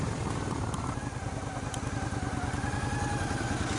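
Motorcycle engine running steadily at low revs, heard from the bike's onboard camera.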